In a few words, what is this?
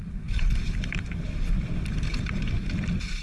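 mountain bike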